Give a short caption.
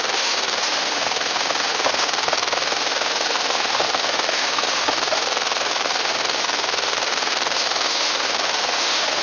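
Small stationary engine driving a rebar bending machine, running steadily with a fast, dense clatter of rapid pops.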